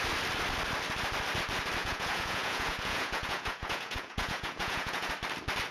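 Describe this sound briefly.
Firecrackers going off in a loud, dense, unbroken rapid-fire crackle of bangs.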